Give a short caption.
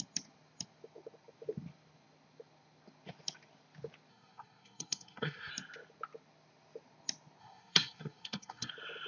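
Irregular, scattered clicks of a computer mouse and keyboard during desktop software work, over a faint steady low hum.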